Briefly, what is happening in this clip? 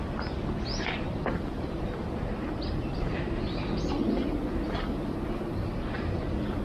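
Small birds chirping repeatedly in short, high notes over a steady low background rumble of the street.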